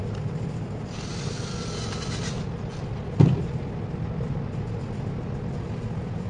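Cordless drill-driver whirring for about a second and a half as it drives a terminal screw on a toggle switch, followed by a single sharp knock. A steady low hum runs underneath.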